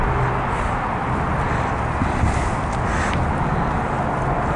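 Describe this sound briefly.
Steady outdoor background noise, an even low rumble and hiss.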